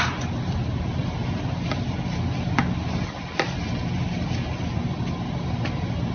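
A plastic slotted spatula spreading mashed potatoes in a glass baking dish, with a few sharp clicks as it knocks against the glass, over a steady low hum.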